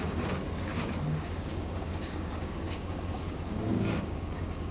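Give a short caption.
Crawler excavator's diesel engine running steadily as the machine is unloaded from a lowboy trailer.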